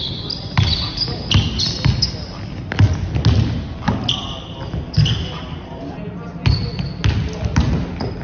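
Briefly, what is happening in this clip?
Basketball bouncing on a hardwood gym floor during one-on-one play, with repeated sharp thuds and short high sneaker squeaks.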